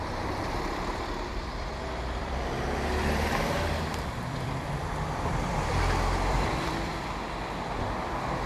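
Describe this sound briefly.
Road traffic.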